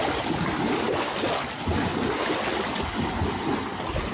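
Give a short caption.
Steady rushing of wind on the microphone mixed with surf, with faint scattered clicks and scrapes.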